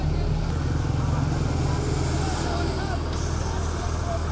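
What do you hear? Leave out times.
Military vehicle engines running with a steady low drone as armoured trucks and gun-mounted pickups move along a street.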